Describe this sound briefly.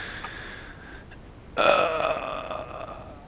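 A young man's voice: a faint breath.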